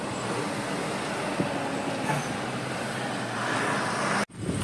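Engine hum and road noise of a car driving slowly, heard from inside the cabin, swelling about three and a half seconds in as an oncoming tanker truck draws near. The sound cuts off abruptly about four and a half seconds in, then a similar steady hum resumes.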